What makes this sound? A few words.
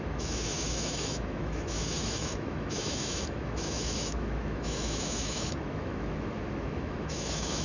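airbrush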